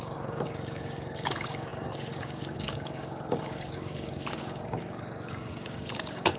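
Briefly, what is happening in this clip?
Small boat's engine running steadily, with water trickling and a few sharp clicks along the way.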